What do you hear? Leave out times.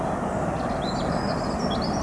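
Embraer Phenom 300's twin turbofans heard from afar as a steady low rumble while the jet rolls out and taxis after landing, with small birds chirping over it.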